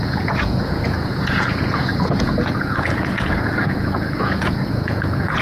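Steady wash of wind and sea water around a small outrigger fishing boat, with irregular light clicks and knocks from a spinning rod and reel being handled close by.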